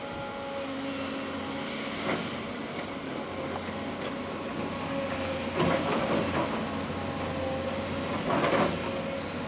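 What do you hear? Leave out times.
Tracked hydraulic excavator working, its diesel engine running with a steady whine.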